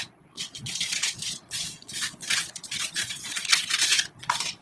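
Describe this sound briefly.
Thin clear plastic packaging bag crinkling and rustling in the hands, in irregular stretches with short pauses.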